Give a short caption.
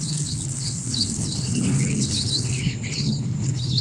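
Outdoor swamp ambience.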